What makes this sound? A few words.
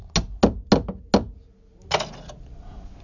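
hammer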